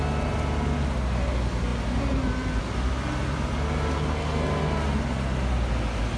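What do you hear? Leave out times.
CAT 906H wheel loader's diesel engine running.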